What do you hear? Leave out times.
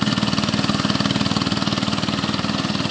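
Single-cylinder Kubota 11.5 hp diesel engine of a small rice combine harvester running steadily while it harvests.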